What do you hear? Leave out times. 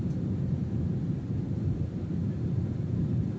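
Steady low rumble of an airliner's engines and rushing air, heard inside the cabin.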